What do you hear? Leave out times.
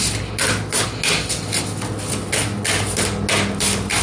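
A deck of oracle cards being shuffled by hand.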